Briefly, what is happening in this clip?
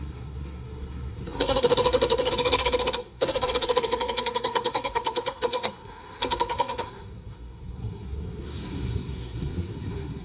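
McNeilus rear-loader garbage truck idling.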